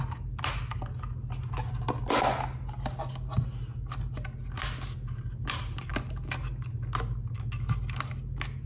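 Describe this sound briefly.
Hands working a wooden Japanese puzzle box: its panels sliding and knocking, giving irregular sharp wooden clicks and taps with faint rubbing between them, over a steady low hum.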